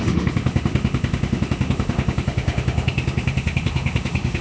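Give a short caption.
A motorcycle engine runs steadily at idle, a dense, even run of low firing pulses.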